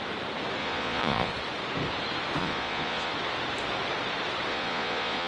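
Steady rush of the river beside the cabin, with one sharp knock about a second in and a few faint ticks.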